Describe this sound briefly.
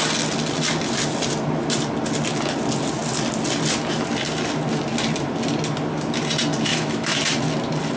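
Light tissue packing paper crinkling and rustling in irregular bursts, with a few sharp crackles, as it is pulled off a boxed replica hammer. A steady low hum runs underneath.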